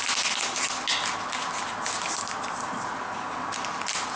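Thin plastic protective wrap on a smartphone crinkling and rustling as it is handled, with scattered small clicks; a louder rustle about a second in and another near the end.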